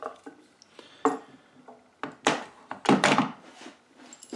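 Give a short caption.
Wooden-stocked Lee-Enfield No. 4 rifle being handled and laid down on a wooden stool top: a string of irregular knocks and clunks of wood and metal.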